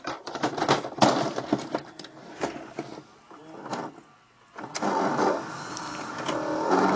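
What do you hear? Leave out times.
A VHS cassette is pushed into a front-loading VCR.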